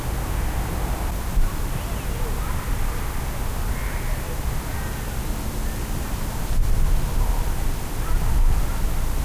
High Altitude Ambience (mixed sample)
Recorded at Cirsten rock, National Park Germany. This is an edited sample of the recording. Namely, I removed a noisy part and united two different parts of the recording. It's interesting at some point how the wind flows gently and playfully at this magnificent high altitude spot.